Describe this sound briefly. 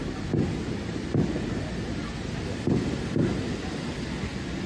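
Distant fireworks shells bursting.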